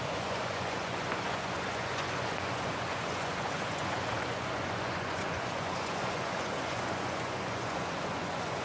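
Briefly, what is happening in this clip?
River water rushing steadily over shallow riffles.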